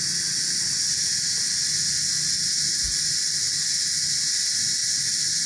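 Steady high hiss with no other sound: background noise in the recording.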